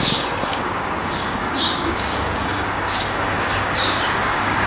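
A small bird chirping, short high calls repeated every half second or so, over a steady outdoor hiss.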